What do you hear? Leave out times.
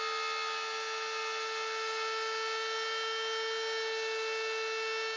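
Handheld router running at speed with a small carving bit cutting freehand detail into a wooden sign: a steady motor whine with the rasp of the bit in the wood.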